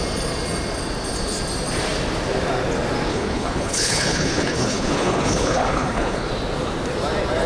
behind the passport
control - a second recording of the same sitation - from a different angle
inernational soundscapes - social ambiences and topopgraphic field recordings